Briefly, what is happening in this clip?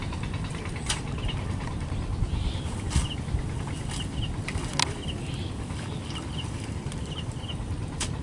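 Water sloshing and splashing as a person wades and works through a flooded rice paddy.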